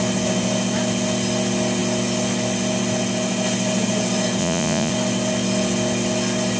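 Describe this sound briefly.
Steady hum of an industrial sewing machine's electric motor running idle, with no stitching.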